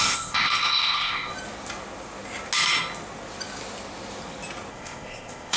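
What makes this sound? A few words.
hammer on anvil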